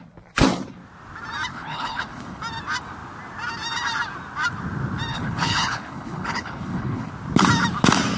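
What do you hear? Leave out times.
Shotguns firing at pink-footed geese.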